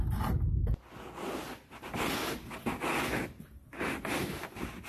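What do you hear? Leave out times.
Wide snow pusher's blade scraping along an asphalt driveway as it pushes snow, in two long stretches of scraping with quieter gaps between passes.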